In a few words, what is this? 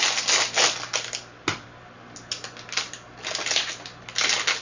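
plastic bag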